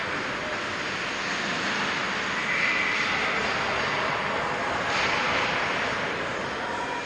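Steady, even rush of indoor ice-rink background noise, with no close-up skating or puck sounds.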